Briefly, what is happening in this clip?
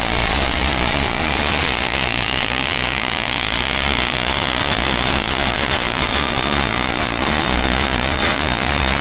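Distant jet noise from the Embraer Praetor 600's twin Honeywell HTF7500E turbofans at takeoff power during the takeoff roll.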